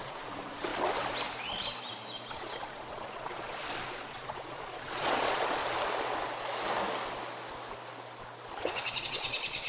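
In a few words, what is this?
ocean waves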